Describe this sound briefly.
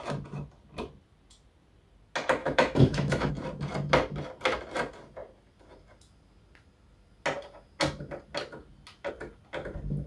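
Screwdriver turning out the screws on the circuit board inside a portable power station.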